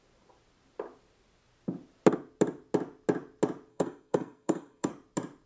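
Hammer striking a long steel punch to drive the old upper steering-head bearing race out of a Yamaha R1's steering head. One light tap about half a second in, then a steady run of sharp metallic blows, about three a second, each ringing briefly.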